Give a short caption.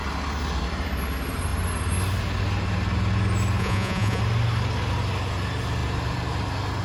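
A 2017 Gillig Low Floor 40-foot transit bus pulling away from a stop and driving off.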